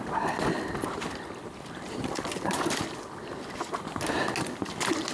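Footsteps in boots wading through shallow water and wet leaves, sloshing and splashing, with scattered sharp clicks and snaps, clustered about two and a half and four and a half seconds in.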